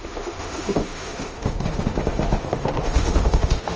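Cardboard boxes scraping and rubbing against each other as small boxed filament spools are pulled out of a cardboard shipping carton, with a rapid irregular run of knocks and a heavier rumble in the second half.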